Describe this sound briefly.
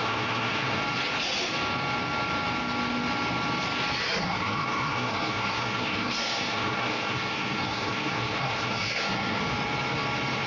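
Egg tray forming machine running.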